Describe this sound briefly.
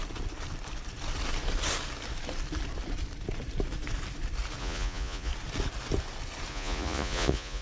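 Off-road motorcycle riding over a rough dirt trail: a steady low engine rumble under heavy wind noise on the microphone, with frequent knocks and rattles from the bumps.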